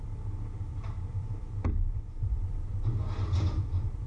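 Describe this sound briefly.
A steady low rumble runs underneath.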